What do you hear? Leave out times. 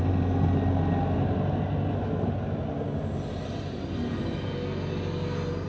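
Hitachi EX120-1 hydraulic excavator's diesel engine running steadily as it digs a ditch, a low hum with a few steady tones.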